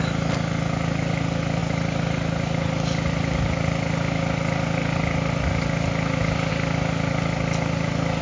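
A small engine running steadily at an even idle, a constant low hum that does not change.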